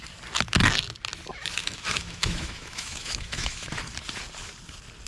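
Sweet corn leaves and husks rustling and crackling as a hand grips and handles the stalk, in irregular bursts, the loudest about half a second in.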